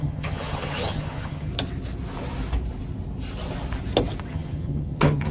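Cabin door handled on a ferry: soft rustling as the door swings open, a few sharp clicks, then a cluster of latch and lever-handle clicks near the end as it is pulled shut, over a steady low hum from the ship.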